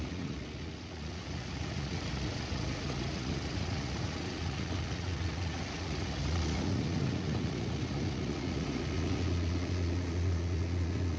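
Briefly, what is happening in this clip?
Sofam petrol tank engine from an AMX-13, running for the first time in over 20 years.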